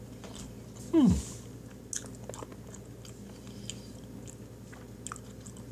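Close-miked chewing of soft tiramisu cake, with small wet mouth clicks. About a second in there is a short, loud sound that drops quickly in pitch.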